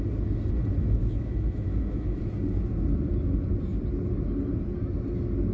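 Steady low rumble of a car's engine and tyres on asphalt, heard from inside the cabin while driving at road speed.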